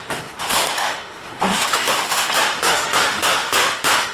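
A plastic computer keyboard being slammed against a desk again and again, a rapid series of hard smacks with the keys clattering.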